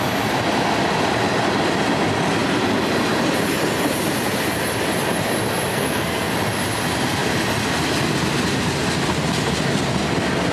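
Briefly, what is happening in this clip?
Freight cars, boxcars and tank cars, rolling past close by: a steady, loud rumble of steel wheels on the rails.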